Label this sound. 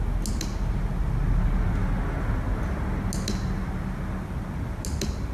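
push button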